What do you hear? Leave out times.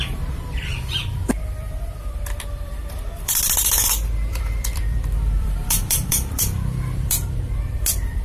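Sharp taps of a hammer handle on a piston crown, driving the piston through a ring compressor into the cylinder bore of a Hyundai Atoz engine block, in several quick runs of taps.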